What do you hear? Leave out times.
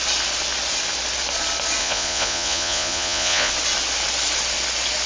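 Noodles stir-frying in a wok over a high gas flame.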